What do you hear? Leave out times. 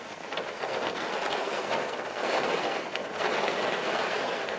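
Steady rain falling on a 1974 Valiant's windshield and body, heard from inside the car's cabin.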